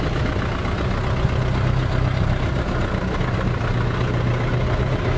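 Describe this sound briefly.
Engines of World War II-era military vehicles, an army truck and an open staff car, running steadily at low revs as they drive slowly past.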